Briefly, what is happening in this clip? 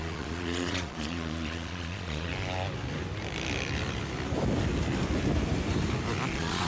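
Motocross dirt bike engines racing, revving up and down again and again as the riders work the throttle through corners and gear changes.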